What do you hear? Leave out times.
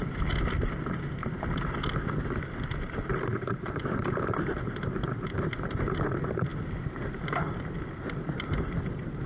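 Mountain bike riding fast down a dirt forest trail: continuous rush of wind and tyre noise with frequent rattles and knocks as the bike jolts over bumps.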